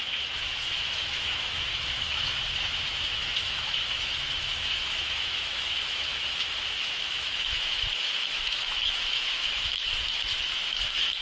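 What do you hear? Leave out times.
Steady rain falling on foliage and wet ground, a constant hiss.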